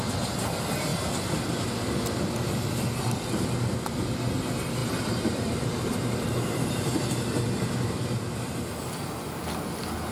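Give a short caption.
Double-stack intermodal container freight train passing close by at speed: steady, loud noise of steel wheels rolling on the rails, with some clickety-clack over the rail joints.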